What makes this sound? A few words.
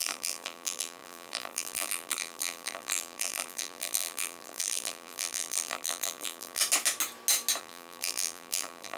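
spoon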